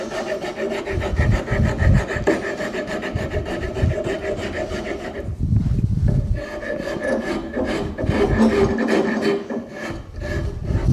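Nicholson No. 50 cabinet rasp, with randomly placed teeth, stroked quickly back and forth over a wooden spoon's bowl, shaping it. A rhythmic rough scraping of the rasp on wood, easing briefly about halfway through.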